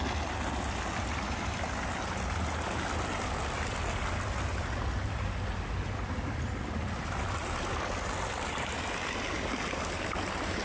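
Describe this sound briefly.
Pool deck jets splashing arcs of water into a swimming pool: a steady trickling and splashing.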